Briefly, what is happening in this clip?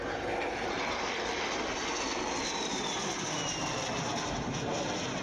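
De Havilland Vampire jet flying past with its Goblin turbojet running: a loud, steady rush of jet noise.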